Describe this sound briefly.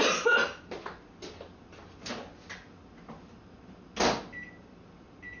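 Microwave oven being used: a clatter as the food is handled.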